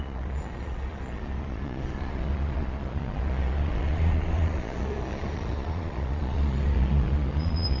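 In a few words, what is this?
rumble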